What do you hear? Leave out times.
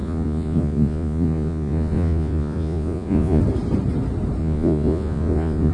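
Steady low rumble and rail noise of a Seoul Metro Line 1 train running, heard from inside the carriage.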